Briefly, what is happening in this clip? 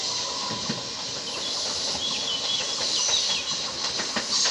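Trenitalia Coradia Stream 'Pop' electric multiple unit pulling away: a steady motor whine and hiss.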